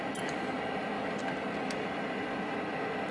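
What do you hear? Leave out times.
Light clicks and taps of tweezers and a small screwdriver on the plastic shell of a Logitech Anywhere MX mouse as it is put back together.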